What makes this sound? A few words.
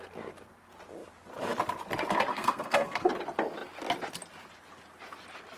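plastic parts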